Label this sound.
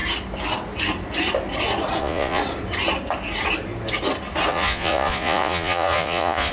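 spatula stirring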